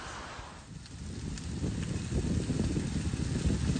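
Low, uneven rumble of wind buffeting a phone's microphone outdoors, swelling about a second in.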